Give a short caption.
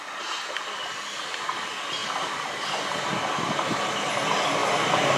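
Class 375 Electrostar electric multiple unit arriving at the platform, its wheels and running gear growing steadily louder as it draws alongside.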